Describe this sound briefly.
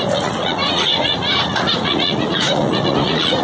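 Many small birds chirping at once, a steady flurry of short overlapping calls.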